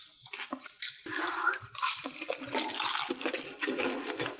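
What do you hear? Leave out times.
Close-miked eating sounds: steady chewing with wet mouth noises and many small clicks as sundae (Korean blood sausage) and pork are eaten.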